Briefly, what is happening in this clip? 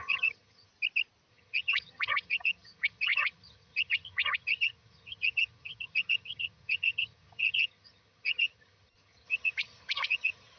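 Common quail calling.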